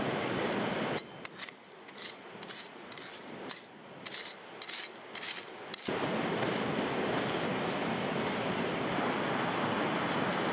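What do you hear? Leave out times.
Steady rush of river water flowing past a pebble bank.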